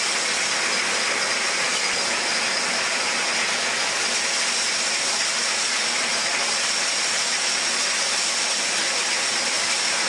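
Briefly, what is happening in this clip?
Glass-bottle filling line running.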